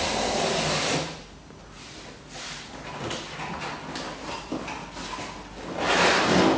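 Packing tape being ripped off a cardboard shipping box, with cardboard rustling and crackling as the flaps are worked open. There are two long rasping rips, about half a second in and near the end.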